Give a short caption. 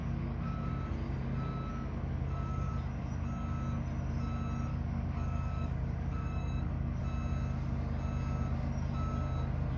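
Diesel engine of a road roller running steadily.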